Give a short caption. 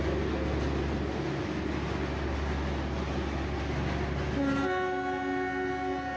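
Narrow-gauge Darjeeling Himalayan Railway diesel locomotive running steadily as it hauls its coaches past.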